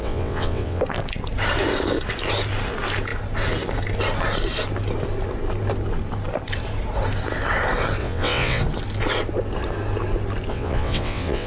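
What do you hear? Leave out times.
Close-up eating sounds: irregular wet chewing, biting and lip smacking on soft, sticky braised meat, mixed with squelching as gloved hands pull the meat apart. A steady low hum runs underneath.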